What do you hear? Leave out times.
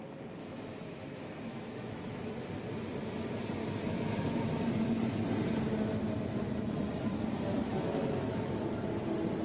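SBB S-Bahn electric multiple-unit train pulling in.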